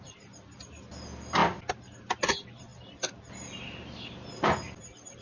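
Screwdriver clicking and knocking against the plastic print-head carriage of an Epson L3116 inkjet printer as the head's mounting screws are undone: a handful of sharp clicks, the loudest about one and a half seconds in and near the end.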